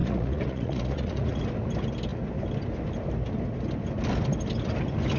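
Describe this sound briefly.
Suzuki Katana 4x4 driving at a steady pace, its engine and road noise heard from inside the cabin.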